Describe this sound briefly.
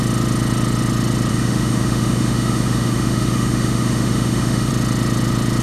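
Hot air rework equipment running: the Hakko FM-206 station's hot air pencil and the preheater blowing hot air onto a PCB during the reflow stage of the soldering profile. A steady low hum with a hiss of air over it, unchanging throughout.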